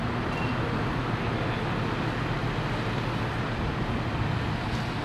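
Steady city traffic noise: a continuous rumble of road traffic with a low hum, unchanging throughout.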